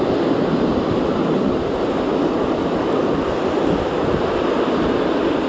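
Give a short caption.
Ocean surf: waves breaking offshore and foamy wash running up and back over the sand, a steady, even rush of water noise.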